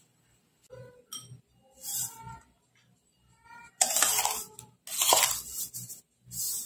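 Kitchen handling noises: a series of short rustles and light clinks, the loudest about four seconds in.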